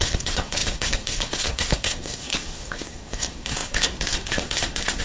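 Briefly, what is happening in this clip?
A tarot deck being shuffled by hand.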